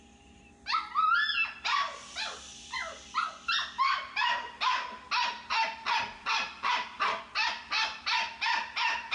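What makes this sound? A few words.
puppy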